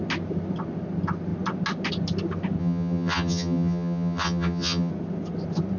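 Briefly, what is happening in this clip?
Irregular small clicks, ticks and scrapes of a screwdriver, screws and plastic casing being handled while a projector is taken apart, over a steady low hum.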